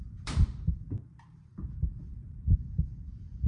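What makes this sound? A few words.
thuds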